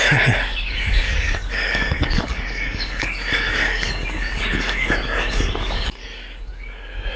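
Outdoor rural ambience: a steady wash of wind with faint, distant bird calls.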